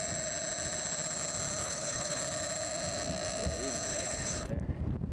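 Big-game reel's drag screaming as a bluefin tuna pulls line off against heavy drag: one steady high whine that cuts off abruptly near the end.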